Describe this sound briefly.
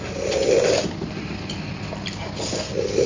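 Someone eating at the table: chewing, with short clicks of utensils against dishes now and then.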